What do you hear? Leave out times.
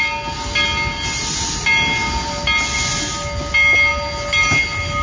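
Narrow-gauge 2-8-0 steam locomotive No. 425 getting under way.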